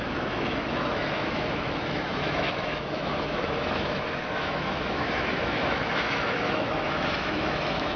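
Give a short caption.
Eurocopter EC120 Colibri helicopter heard from inside the cockpit in flight: a steady turbine whine with several fixed high tones.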